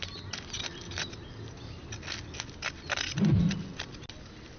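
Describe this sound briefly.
A knife scraping and cutting at a tilapia while it is scaled and cleaned: a run of quick, irregular scrapes and clicks.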